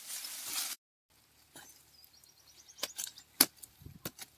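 Outdoor ambience with a hiss that cuts off sharply about a second in. Then a bird gives a rapid, high, chattering trill, and several sharp clicks follow, the loudest about two-thirds of the way through.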